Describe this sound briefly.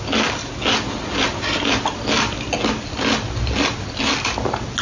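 Close-up eating sounds.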